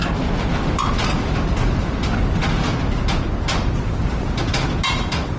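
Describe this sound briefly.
Scattered metallic clicks and knocks of the sheet-metal side panel on an Oliver 660 tractor being worked loose and lifted off.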